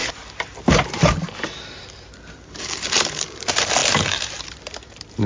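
Plastic wrap crinkling as hands rummage through a plastic crate of wrapped china, with two sharp knocks about half a second in.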